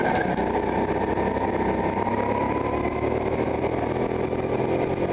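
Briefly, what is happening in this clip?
Go-kart engine heard from on board during a lap, its pitch rising along the straights and falling away into the corners, over and over.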